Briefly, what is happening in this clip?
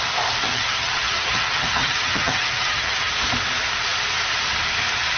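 Raw lamb tripe sizzling in hot oil with sliced green peppers and onion, freshly added to the frying pan and being stirred with a wooden spoon: a steady frying hiss with a few soft knocks of the spoon.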